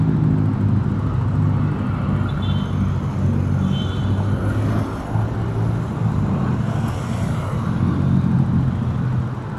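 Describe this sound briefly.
Road traffic on a busy city highway.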